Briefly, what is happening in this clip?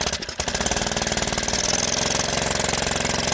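Small gasoline engine of a transfer pump running steadily, still on choke just after its first cold start of the year.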